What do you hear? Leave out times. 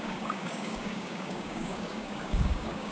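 Shallow, rocky mountain creek trickling over stones as a steady watery hiss.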